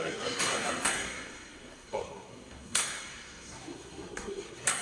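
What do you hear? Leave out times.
Table tennis rallies: the plastic ball clicks sharply off the table and the rubber bats, each hit with a short high ping, in irregular runs of strokes.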